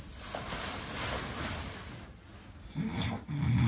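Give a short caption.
A man's loud, deliberate fake snoring: a long soft breathy draw.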